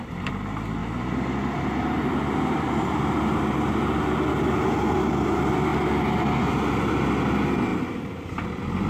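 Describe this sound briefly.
JCB backhoe loader's diesel engine working hard as the machine pushes sand with its front bucket.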